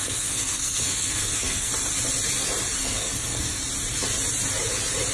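Chopped tomatoes sizzling in hot oil in a frying pan: a steady hiss, with a low rumble underneath.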